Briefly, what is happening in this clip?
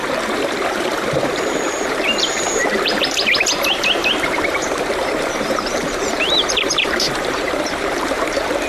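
Small songbirds chirping and trilling in short scattered phrases over the steady rush of a flowing stream.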